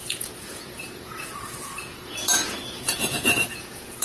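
Metal fork clinking and scraping on a ceramic dinner plate while cutting through a cooked chicken breast: one sharp clink about halfway through, a run of smaller taps and scrapes after it, and another clink near the end.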